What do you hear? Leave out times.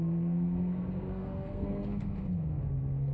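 Mercedes-Benz SLK 200's 2.0-litre M111 inline-four engine pulling hard under full-throttle acceleration, heard from inside the car.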